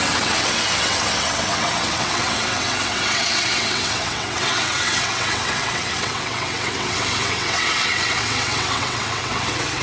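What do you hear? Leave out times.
Small stationary engine running steadily while driving a circular saw blade that rips a wooden slab lengthwise.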